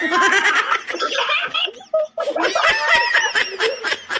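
Several people laughing together in two long fits, with a short break about one and a half seconds in.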